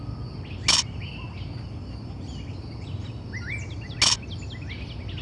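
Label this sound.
bird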